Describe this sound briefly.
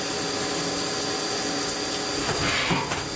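Haas VF-2 vertical CNC machining center running a deburring program: a steady spindle and machine whine with several fixed tones, over the hiss of coolant spray.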